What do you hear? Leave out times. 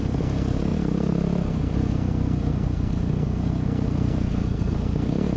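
2006 Yamaha 250 dirt bike's engine running hard on a trail ride, its pitch rising and falling over and over as the throttle is opened and rolled off.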